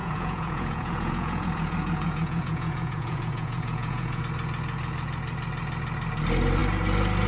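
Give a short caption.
JCB 3DX backhoe loader's diesel engine running, its speed rising and falling as it works.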